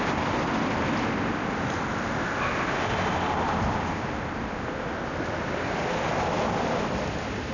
City ambient 01
town, field-recording, ambience, noise, ambient, city, traffic, stereo, street